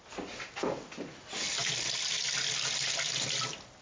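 A few light knocks, then a kitchen tap runs water into the sink for about two seconds and is turned off just before the end.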